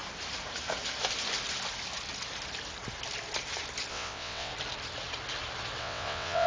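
Shallow water trickling out of a corrugated metal culvert pipe, with splashing as a dog wades through it and out of the pipe. Near the end a loud tone starts, dipping in pitch and then holding steady.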